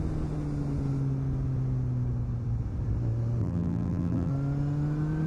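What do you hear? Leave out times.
2008 Kawasaki Z1000's inline-four engine under way, with its pitch climbing and falling as the bike speeds up and slows.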